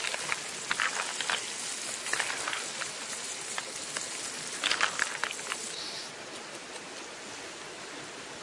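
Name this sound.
cooking snails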